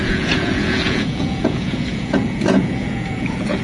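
Plastic and metal parts of an LED projector headlight bulb being handled and fitted into the back of a car headlight housing: about five small sharp clicks and knocks over a steady background hiss.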